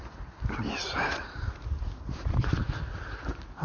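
A dog on a lead giving a short vocal sound about a second in, and another brief one near the end, over low thumps and rumble from walking and handling.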